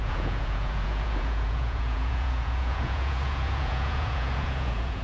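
Diesel engine of an HGV tractor unit running steadily as the articulated lorry moves off at low speed, with a strong low rumble and road and tyre noise heard from outside the open cab.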